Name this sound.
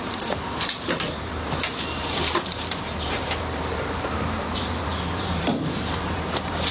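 van door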